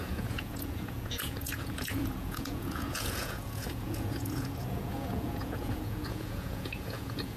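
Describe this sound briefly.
A person biting and chewing toasted multigrain bread topped with avocado and egg, close to the microphone: soft mouth sounds with light crunches and scattered sharp clicks.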